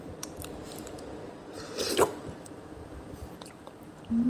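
Someone eating a spoonful of coconut-milk and jackfruit dessert: faint spoon clicks, a short slurp about halfway through, and a hummed "mmm" of approval near the end, the loudest sound.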